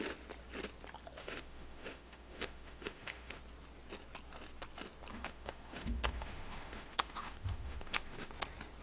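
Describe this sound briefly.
Close-miked eating of crispy Korean fried chicken: many irregular sharp crunches and wet chewing, with a few dull low thumps.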